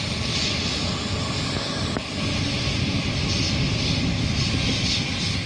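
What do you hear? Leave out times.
Sydney Trains Waratah electric multiple unit passing underneath: a steady rumble and hiss from its motors and from the wheels on the track.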